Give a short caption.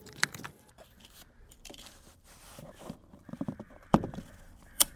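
Legs of a Naturehike folding camp cot being fitted onto its frame by hand: irregular sharp clicks and clacks of metal and plastic fittings.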